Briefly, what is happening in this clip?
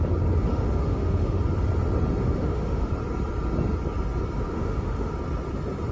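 Inside a Volvo Alexander ALX400 double-decker bus under way.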